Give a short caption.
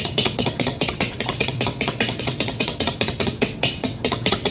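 Fork whisking egg and milk in a glass mixing bowl.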